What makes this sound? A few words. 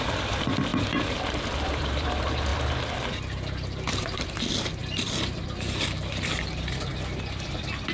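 chicken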